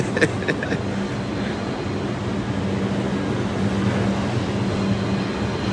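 Steady low mechanical hum with an even background hiss: the drone of a large store's machinery.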